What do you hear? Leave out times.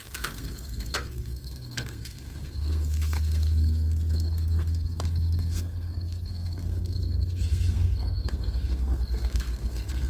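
A heavy woollen blanket being shaken, handled and spread out on a wooden platform, with rustling and flapping, scattered knocks and steps on the boards.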